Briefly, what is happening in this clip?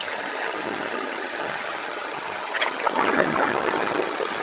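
River water rushing and splashing around a rafting boat moving downstream.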